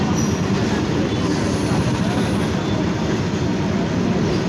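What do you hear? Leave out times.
Freight train of covered goods wagons rolling past at close range: a steady rumble and rattle of wagon wheels on the rails.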